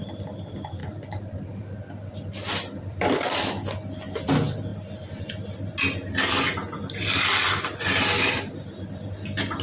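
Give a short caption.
Soybean and potato curry simmering in a kadhai: small bubbles pop in quick crackles.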